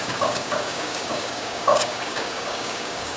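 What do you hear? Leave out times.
Kitchen shears snipping into live spiny lobster shells, with irregular sharp clicks and the clatter of shells knocking on a stainless steel sink, over a faint steady hum.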